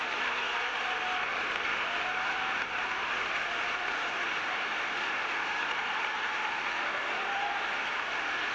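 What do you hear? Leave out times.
A large audience applauding steadily and at length.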